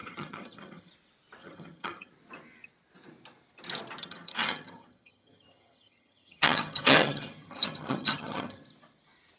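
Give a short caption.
Irregular metallic rattling and knocking from a pickup truck's steel-barred livestock cage and tailgate with cattle standing inside.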